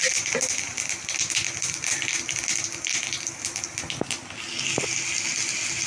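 Cumin seeds crackling and spluttering in hot mustard oil in an iron karahi. About four seconds in come two sharp knocks, and the crackle gives way to a steady sizzle.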